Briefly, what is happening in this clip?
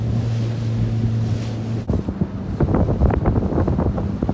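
Outboard motor of a small aluminium boat running at speed, a steady drone under wind buffeting the microphone and rushing water.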